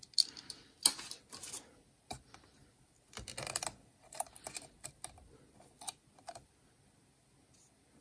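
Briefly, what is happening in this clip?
Utility-knife blade slicing and tearing the foil seal on a plastic motor-oil bottle.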